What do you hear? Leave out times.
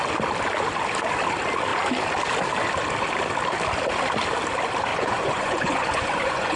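Shallow creek water running, with many short splashes as a dog paws and digs at the water.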